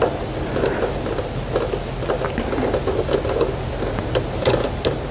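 Light, irregular clicks and ticks of a screwdriver working a screw out of an air conditioner contactor terminal, with wires being handled.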